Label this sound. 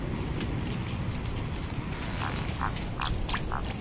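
frog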